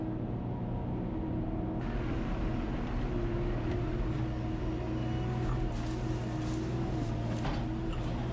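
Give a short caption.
Chainsaw engine running at steady high speed, its pitch holding nearly even throughout.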